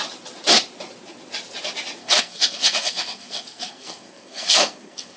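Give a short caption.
Box cutter slicing through packing tape and cardboard on a shipping box: a series of short rasping cuts.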